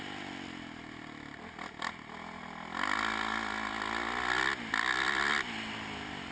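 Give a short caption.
ATV engine heard up close, revving up and easing off again and again, its pitch rising and falling as the rider accelerates along the course, with rattling from the machine over rough ground.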